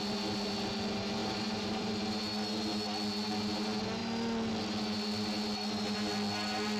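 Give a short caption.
A multirotor drone's motors and propellers running steadily, heard close up through the drone's own camera microphone, a loud buzzing whine whose pitch wavers briefly a couple of times as the motors adjust.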